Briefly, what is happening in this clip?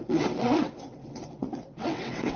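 A fabric tool bag and its cardboard box being handled on a plywood table.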